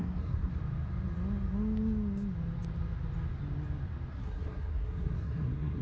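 Ford F-series pickup's engine running with the hood open, a steady low rumble whose pitch rises and falls once about two seconds in and dips again near the end.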